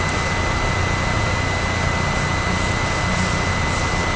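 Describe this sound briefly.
Steady hiss with a thin high whine, the recording's own background noise, with faint, irregular scratchy strokes of a comb being worked through hair to tease it.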